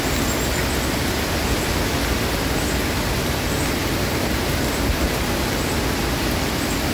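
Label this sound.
rain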